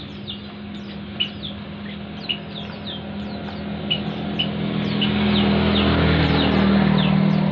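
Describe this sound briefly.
Many caged birds chirping, with short high calls scattered throughout.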